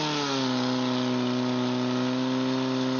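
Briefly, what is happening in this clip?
Portable fire pump's engine revving up and running steadily at high speed, driving water through the hoses to the targets.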